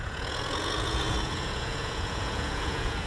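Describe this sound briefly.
Kubota M6040SU tractor's four-cylinder diesel engine labouring under load, its pitch rising and falling again and again as the tractor, bogged in deep mud, tries to pull free.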